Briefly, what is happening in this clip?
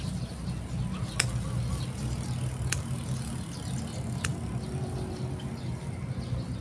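Hand pruning shears snipping off Golden Duranta shoot tips.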